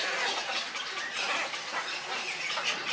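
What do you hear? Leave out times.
A cattle egret colony with young birds, many calling at once: a dense, unbroken chatter of overlapping calls.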